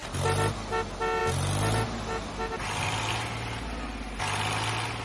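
Vehicle horn beeping in a quick run of about six short toots, then a steady low engine-like rumble that swells and dips.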